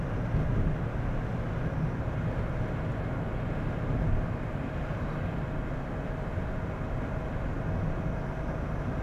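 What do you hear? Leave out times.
Steady road and engine noise inside a moving car's cabin.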